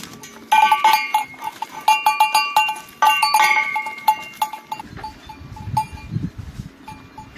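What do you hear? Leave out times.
Small goat bell clinking in quick, light strokes as the goat moves its head.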